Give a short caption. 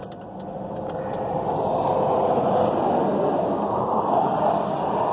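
Road traffic passing by.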